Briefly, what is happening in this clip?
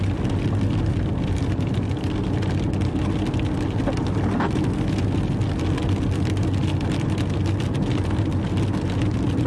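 Car interior noise while driving on a wet road: a steady low engine and road hum with tyre hiss, and a few faint clicks scattered through it.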